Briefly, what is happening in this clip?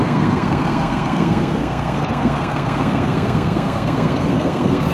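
Cummins ISM 10.8-litre inline-six turbo diesel in a Blue Bird LTC40 coach bus, running steadily.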